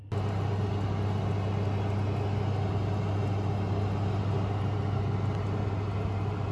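An oven's fan running with a steady whir over a low hum; it starts just after the beginning and cuts off abruptly near the end.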